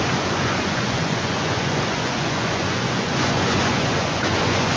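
Steady rushing hiss, with two louder surges of the same noise about three and a half and four and a half seconds in.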